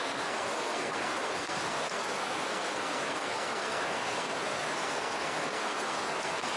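Steady, even outdoor hiss with a few faint ticks scattered through it.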